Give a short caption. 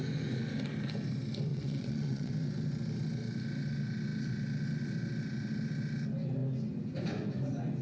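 Steady low mechanical hum, like a running fan or motor, heard through the lecture room's speakers from the demonstration video.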